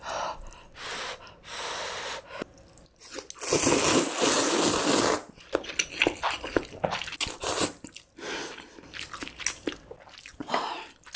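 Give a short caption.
Close-miked eating of janchi guksu noodle soup: noodles slurped in several noisy pulls.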